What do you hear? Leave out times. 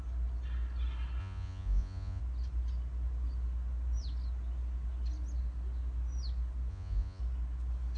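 Outdoor ambience under a steady low rumble.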